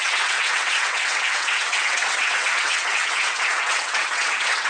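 Audience and panelists applauding: a steady, dense clapping of many hands.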